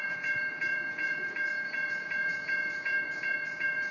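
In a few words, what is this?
train horn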